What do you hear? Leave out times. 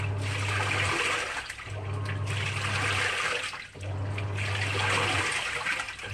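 Samsung washing machine on its wash stage.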